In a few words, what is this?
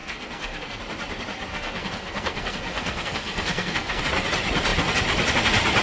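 steam train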